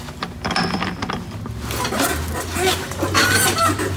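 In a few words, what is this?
impact wrench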